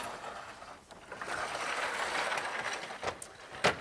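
Scratchy strokes of drawing on a lecture board: one stroke fades out about a second in and a longer one follows, then two light taps near the end.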